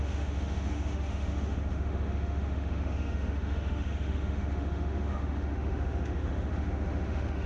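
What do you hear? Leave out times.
Heavy diesel engine idling with a steady, deep rumble.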